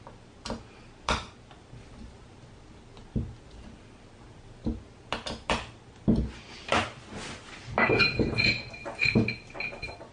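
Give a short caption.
Screwdriver working the metal cover screws of a Ninebot Mini Pro hub motor wheel as it is closed back up.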